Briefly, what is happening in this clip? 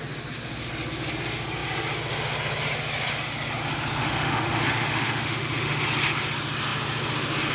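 Metra diesel commuter train pulling away: the locomotive's steady engine drone and the wheel and rail noise fade gradually as the train recedes down the track.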